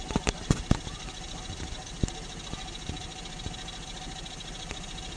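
Small boat engine running so quietly that it is barely audible, a steady low hum and hiss. A few sharp knocks come in the first second, and one more about two seconds in.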